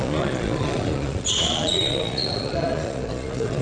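A badminton racket strikes the shuttlecock with a sharp crack at the start. About one and a half seconds in, players' court shoes squeak in a short high-pitched run on the court surface, over the chatter of voices in the hall.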